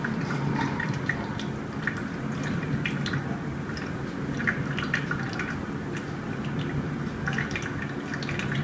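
Water dripping and trickling through a water flow sensor and its tube, as faint irregular drips several times a second over a low hum; the water is still passing through the sensor.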